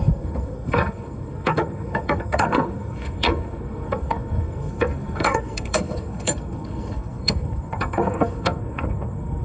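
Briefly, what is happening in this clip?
Hand tool clicking and ticking on the brass air fittings on top of a semi truck's air spring as they are tightened, in short, irregular clicks.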